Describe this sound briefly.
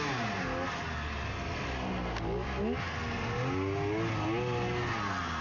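Polaris Indy XLT 600 snowmobile's three-cylinder two-stroke engine running under throttle, its pitch rising and falling several times as the throttle is worked, over a steady low rumble.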